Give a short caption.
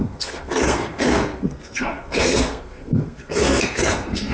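Noodles being slurped from a bowl of broth and eaten with chopsticks.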